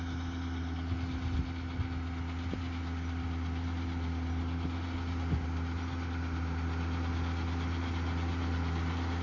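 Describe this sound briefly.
John Deere 6210R tractor's six-cylinder diesel engine running at a steady pitch while pulling a plough, growing steadily louder as the tractor comes closer.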